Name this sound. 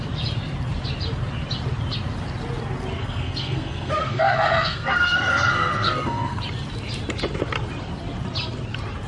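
rooster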